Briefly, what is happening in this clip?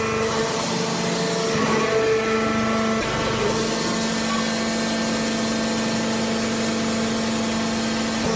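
Hydraulic wood-chip bagging baler's electric motor and pump running with a steady hum, its tone shifting a few times.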